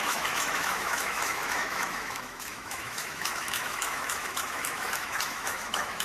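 Audience applauding, dense at first, then thinning to separate claps over the last few seconds and dying away near the end.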